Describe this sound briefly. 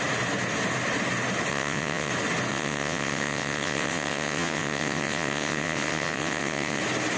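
New Holland 8070 combine harvester running steadily while cutting ripe rice: its diesel engine and threshing machinery make a continuous loud hum with a steady higher whine.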